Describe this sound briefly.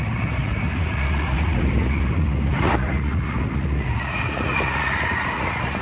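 Lockheed Martin F-35 Lightning II's single jet engine running loud and rough as the jet spins out of control on the runway after a failed landing.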